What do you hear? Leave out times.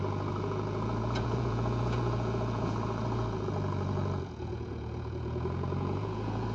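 JCB 3DX backhoe loader's diesel engine running under load.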